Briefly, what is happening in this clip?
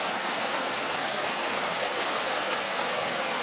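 Shallow water rushing through small rapids over a stony bed and between concrete blocks: a steady, even rushing that doesn't let up.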